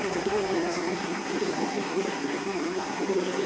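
Steady cabin drone of a Boeing 747-400 on the ground, heard from inside near the wing: the engines and cabin air make a constant mid-pitched hum over an even rush.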